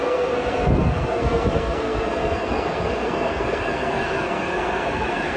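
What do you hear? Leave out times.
Taipei Metro train pulling into an underground station.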